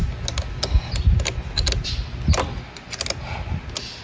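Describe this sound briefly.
Irregular metallic clicks and taps of a hand tool working the 10 mm nut on a car battery's positive terminal clamp as it is loosened.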